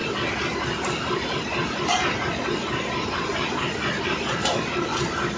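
Hands washing a greasy cast-metal tractor housing in a basin of diesel: wet rubbing and splashing with a few light clicks, over a steady background noise.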